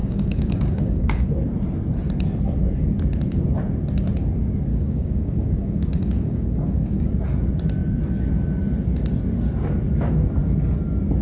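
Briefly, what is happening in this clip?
Computer keyboard typing.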